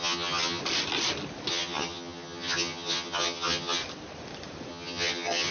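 Hand-held plastic spray bottle spritzing rice water onto hair: a quick, irregular series of short sprays.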